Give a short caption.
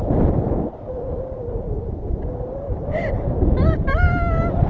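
Wind rushing and buffeting over an action camera's microphone during a tandem paragliding flight.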